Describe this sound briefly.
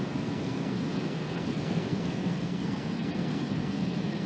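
Long freight train of four-axle Eanos open wagons rolling steadily past, a continuous low rumble of steel wheels on the rails.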